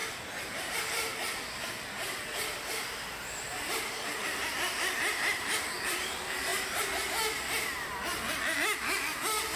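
1/8-scale nitro on-road RC racing cars (Serpent 748) lapping. Their small glow engines make a high buzz that rises and falls in pitch as they accelerate and brake, with a few quick rising revs near the end.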